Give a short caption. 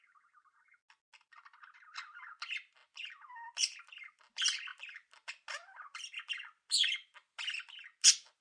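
Budgerigars chattering and warbling almost without a break.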